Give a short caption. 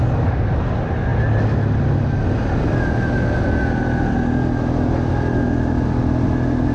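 ATV engine running steadily under way.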